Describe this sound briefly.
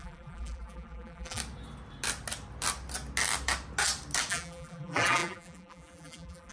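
Small hard-plastic memory-card package being pried and cut open by hand: irregular sharp clicks and crackles in clusters.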